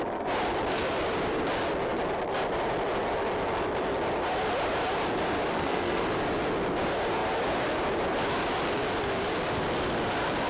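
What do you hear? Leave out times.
Loud, steady rushing noise picked up by a small camera microphone riding on an electric 6S RC buggy driving fast over a wet road in the rain: wind and water spray on the mic mixed with the car's running gear.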